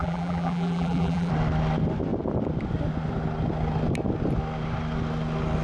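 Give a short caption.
Bell 429 twin-turbine helicopter lifting off and flying away, its rotor and turbines running steadily and loud.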